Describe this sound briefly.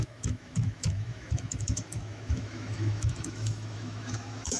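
Typing on a computer keyboard: irregular, quiet key clicks.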